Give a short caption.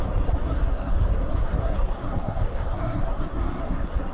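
Bristell light aircraft's piston engine and propeller droning steadily, heard inside the cockpit.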